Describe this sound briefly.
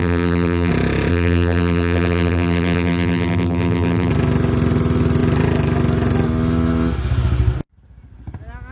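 A motorcycle engine running loudly, its revs rising and falling a couple of times.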